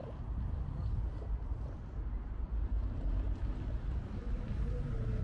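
Steady low outdoor background rumble.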